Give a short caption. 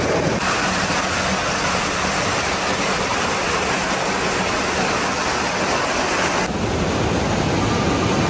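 Rushing river water pouring over rock ledges in rapids, a loud steady rush.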